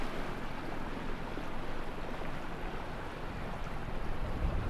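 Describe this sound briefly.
Water rushing and splashing past an inflatable dinghy under way on a small electric outboard.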